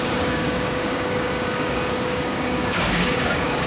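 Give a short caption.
Automatic horizontal hydraulic baler running, its hydraulic power unit giving a steady hum with several held tones.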